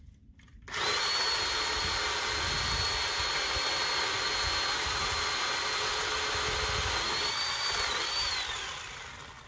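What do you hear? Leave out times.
Electric pole saw running as it trims crepe myrtle limbs.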